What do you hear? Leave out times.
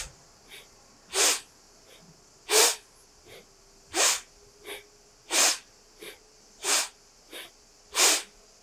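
A person doing forceful, rhythmic yoga breathing.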